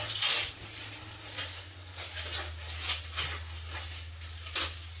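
Steady low hum in a small room, with a few brief handling clicks as a gloved hand works paint at the edge of a canvas; the sharpest click comes about half a second in and another near the end.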